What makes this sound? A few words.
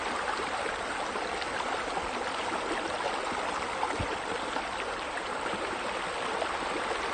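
running water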